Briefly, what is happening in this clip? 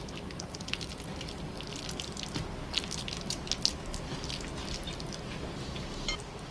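Soft sticky clicks and squelches of oiled dough being coiled and pressed by hand.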